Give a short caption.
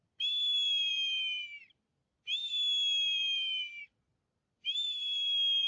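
Handmade ceramic eagle whistle made of two small whistles joined into one, each sounding a different note; blown together.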